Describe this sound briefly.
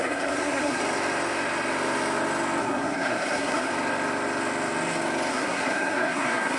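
Wei Jie WJ-30P embroidery thread winding machine running, its motor giving a steady hum made of several tones.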